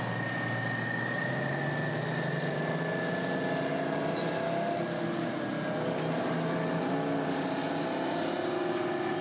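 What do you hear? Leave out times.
Terex 82-80 crawler bulldozer's twin Detroit Diesel two-stroke engines working under load as it pushes dirt.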